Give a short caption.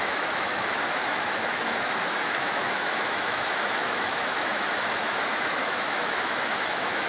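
Heavy rain pouring down on palm trees, a dense, even hiss of falling water that holds steady throughout.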